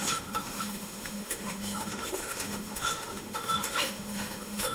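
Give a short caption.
Metal spatula scraping and knocking against a metal kadai in repeated strokes while chopped onions, capsicum and garlic are stirred as they fry, over a faint sizzle.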